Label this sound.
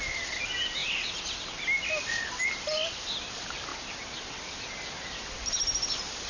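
birds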